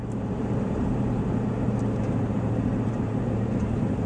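Car driving on a road, heard from inside the cabin: a steady low engine hum with tyre and road noise, rising in level over the first second.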